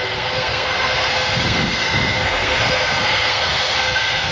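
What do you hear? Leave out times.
An Airbus A319 airliner's twin jet engines running steadily at taxi power as the jet taxis past: a continuous whine over a roar.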